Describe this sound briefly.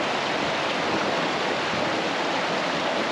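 Whitewater rushing through a boulder-strewn creek rapid close by: a loud, steady rush of water.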